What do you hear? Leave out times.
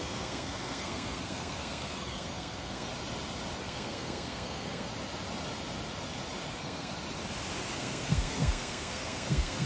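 Flash-flood water roaring and rushing over rock, a loud steady rushing roar.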